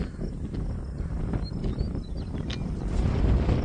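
Strong wind buffeting the phone's microphone: an uneven low rumble that swells and dips.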